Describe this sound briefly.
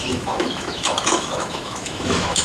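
Wet chewing and lip-smacking from someone eating oily chicken curry by hand, as irregular soft clicks with a few sharper smacks.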